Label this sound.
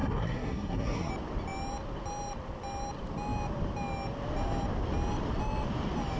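variometer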